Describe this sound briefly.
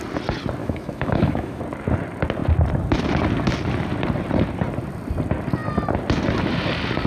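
Fireworks display: aerial shells bursting in a rapid, irregular series of bangs and crackles.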